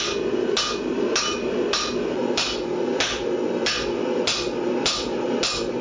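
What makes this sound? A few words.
hammer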